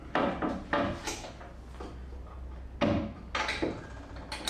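Folding metal lamp arm of a workbench being swung down and stowed under the bench top: a run of separate metallic clanks and knocks from the hinged tubing, several close together near the end.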